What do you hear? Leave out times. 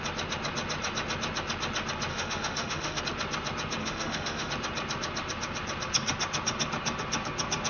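Vertical milling machine cutting a valve relief into an aluminum piston.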